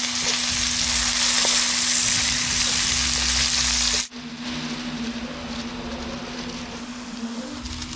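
Onions and mushrooms sizzling in hot oil in a frying pan. The sizzle is loud for about four seconds, then drops abruptly to a quieter sizzle with light crackling, over a steady low hum.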